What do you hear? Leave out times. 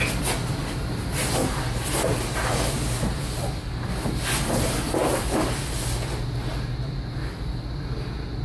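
Grappling on foam mats: bodies and gi cloth shifting, rustling and thudding irregularly.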